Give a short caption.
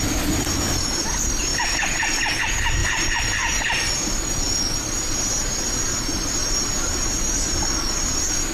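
Forest ambience: insects trill steadily in a high, pulsing chorus.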